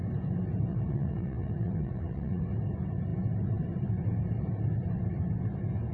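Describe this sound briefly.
Steady low rumble of a moving car heard from inside the cabin: road and engine noise while driving on a paved road, even in level throughout.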